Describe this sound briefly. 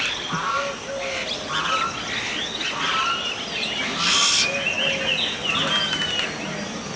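White-throated laughingthrushes calling, with a juvenile begging: many short chirps and whistled notes overlapping in a busy chatter, broken by a few short hissy bursts.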